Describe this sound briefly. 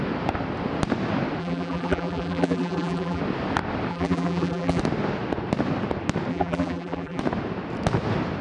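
Fireworks display: shells bursting and crackling in a rapid, continuous run of sharp bangs and pops over a dense, steady background rumble.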